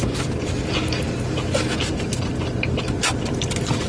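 Someone eating crispy fried chicken fingers from a takeout box: small scattered clicks and crackles of handling and dipping, with one sharper crunch a little over three seconds in as a bite is taken.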